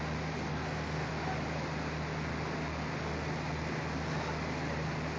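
Diesel locomotive engine running with a steady low drone as the locomotive creeps slowly forward.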